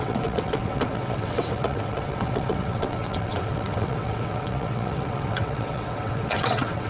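Small clicks and taps of hands working the plastic door trim panel of a 1998 Ford Expedition, with a sharper double click near the end, over a steady low hum.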